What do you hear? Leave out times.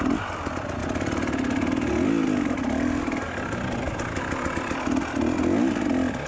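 Dirt bike engine on an enduro trail, its revs rising and falling in repeated short bursts as the rider opens and closes the throttle over rough ground.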